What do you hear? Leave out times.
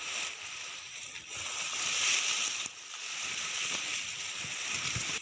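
Tall grass and reed stalks rustling and swishing as someone pushes through them, with stalks brushing close to the microphone.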